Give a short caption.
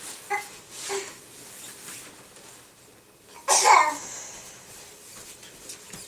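A baby babbling and squealing.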